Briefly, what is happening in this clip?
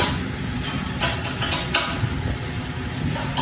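Metalworking workshop noise: a steady low mechanical hum with scattered metal clicks and knocks.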